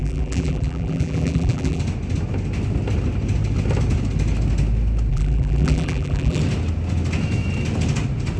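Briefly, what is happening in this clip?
Steady low rumble of a bus under way, heard from inside the passenger cabin: engine and road noise, with occasional light rattles.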